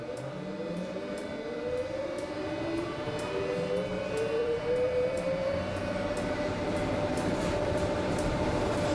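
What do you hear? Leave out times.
Inside a Berlin U-Bahn H-series train pulling away.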